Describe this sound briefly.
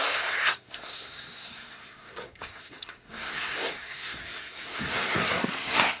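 Pencil scratching marks onto wooden boards along a thin wooden pattern, in a series of short scraping strokes with pauses between, and a few sharp clicks of small tools being set down.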